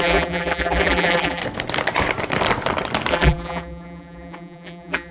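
Plastic bag crinkling and rustling, with many small clicks, as magazines and the bagged pistol are handled in a soft case. It goes on for about four seconds and ends in a soft knock, followed by one click near the end.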